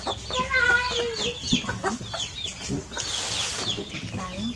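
Chickens clucking and peeping, many short high chirps with a longer held call in the first second or so. A brief rustling hiss a little past three seconds in.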